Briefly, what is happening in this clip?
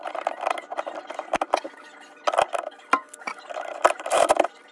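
Metal clinking, scraping and rattling in quick, irregular bursts as a garbage disposal's metal mounting ring and its screws are handled and fitted onto the sink drain flange.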